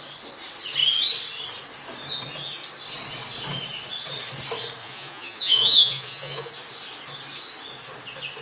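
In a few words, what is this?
finch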